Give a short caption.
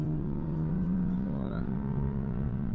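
Stage 3 tuned 2023 Volkswagen Jetta GLI's turbocharged 2.0-litre four-cylinder at full-throttle acceleration, heard inside the cabin.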